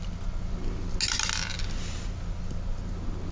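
Small metal lock parts and tweezers clicking and clinking as a pin-tumbler lock cylinder is taken apart: a few faint clicks near the start, then a short cluster of sharp metallic clinks about a second in with a brief ring after.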